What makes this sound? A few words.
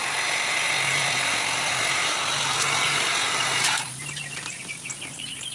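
vinyl wrap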